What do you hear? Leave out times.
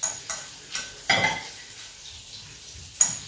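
Metal spoon clinking and scraping against a ceramic bowl: a string of light, irregular clinks, each with a brief ring.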